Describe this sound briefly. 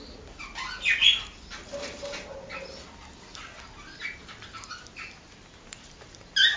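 Senegal parrots making scattered soft chirps and short squawks.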